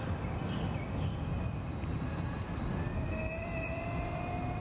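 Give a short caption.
Arc Aileron v1 electric skateboard, a belt-driven drivetrain with its motor run in BLDC mode, ridden at close to full throttle: a loud, low rolling rumble throughout.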